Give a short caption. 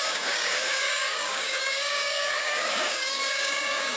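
Several 1/8-scale radio-controlled cars' small nitro engines running at high revs, their pitches rising and falling over one another as they accelerate and brake around the track.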